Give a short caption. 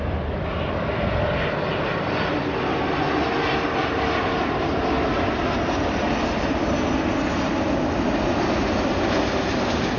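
Twin-engine jet airliners on final approach.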